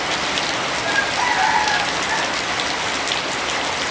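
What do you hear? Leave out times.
Heavy rain falling steadily, with many individual drops clicking sharply on a hard surface.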